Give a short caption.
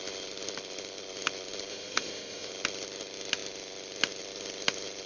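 Stihl chainsaw idling steadily.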